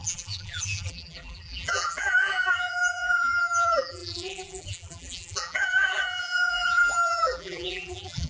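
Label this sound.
rooster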